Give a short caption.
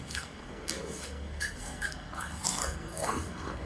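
Crispy batter-fried moringa (malunggay) leaf fritters being bitten and chewed, with irregular crunches and crackles.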